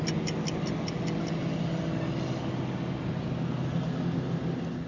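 An engine running steadily at an even speed. In the first second and a half there is a quick run of sharp clicks, about six a second.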